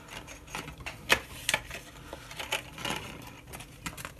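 Light clicks and rustling of hands untying a cardboard instruction tag and its string from an RC crawler's frame, with two sharper clicks about one and a half seconds in.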